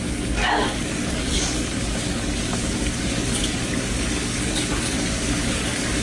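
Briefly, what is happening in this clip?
Sloppy joe meat sauce (ground beef in ketchup) sizzling steadily in a frying pan on the stove.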